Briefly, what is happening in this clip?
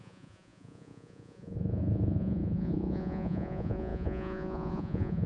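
Yamaha Raptor 700 single-cylinder ATV engine running loud and steady while riding a dirt trail.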